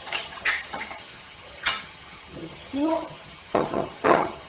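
Wooden spoon stirring and knocking in a frying pan of mussels, cherry tomatoes and cannellini beans, which sizzle over a high gas flame. The spoon makes a few short scrapes, the loudest two near the end.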